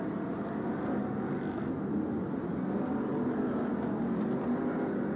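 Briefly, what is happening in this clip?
A pack of BRISCA F1 stock cars' V8 engines racing together: a loud, continuous mix of engines rising and falling in pitch as the cars accelerate and lift around the oval.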